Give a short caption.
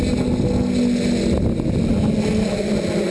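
Bergen R/C folding hexacopter's electric motors and propellers humming steadily as heard from its onboard camera, with wind buffeting the microphone.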